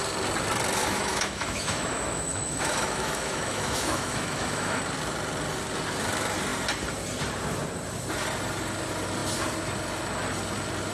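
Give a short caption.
Automatic heavy-bag rice packing machine running.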